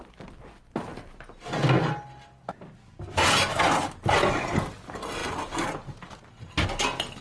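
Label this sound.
tractor, shovel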